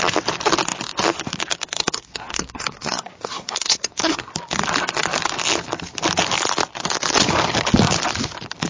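Dense, irregular crackling and rustling on the small onboard camera's microphone, the noise of the camera and plane being handled or buffeted, with no motor running.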